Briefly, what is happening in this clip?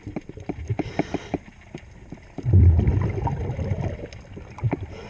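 Scuba diver breathing through a regulator underwater.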